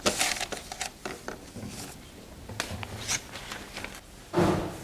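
Paper brochures rustling in short, scattered crackles as they are pulled from a rack and leafed through, with one louder dull thump about four and a half seconds in.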